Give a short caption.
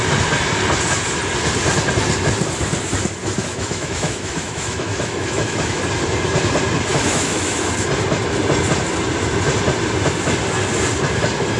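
Freight train of open gondola wagons rolling past close by, its wheels clattering over the rail joints in a steady, dense run of clicks.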